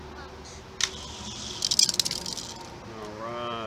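Hot Wheels-style die-cast toy cars released at the starting gate with a sharp click, then clattering and rattling loudly on the orange plastic drag track as they reach the finish about two seconds in. A person's voice follows near the end.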